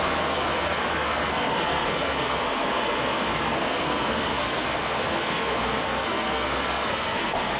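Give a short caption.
A loud, steady, fan-like whine of electric railway equipment over a hiss.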